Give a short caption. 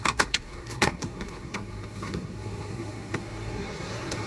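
Plastic trim clips clicking and snapping as the centre-stack trim cover is pulled off the dashboard of a 2008 Mini Cooper.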